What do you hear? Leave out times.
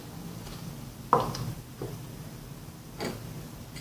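A few faint taps and clinks of handling in a quiet kitchen: a plastic funnel is set into the neck of a glass beer bottle.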